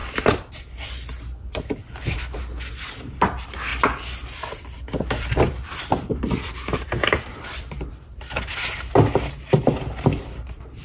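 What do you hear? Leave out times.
Card-making at a craft table: paper and cardstock being handled, cut and set down, with irregular clicks, taps and rustles.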